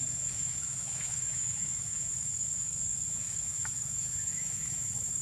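Steady high-pitched drone of insects over a constant low rumble, with a couple of faint clicks.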